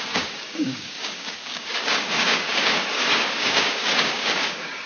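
Plastic tarp covering rustling and crinkling loudly as it is cut and pulled with a knife, an uneven run of crackly noise that fades toward the end.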